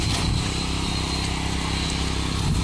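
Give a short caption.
Small petrol engine of a rail weld grinder running steadily, with a few sharp metallic knocks.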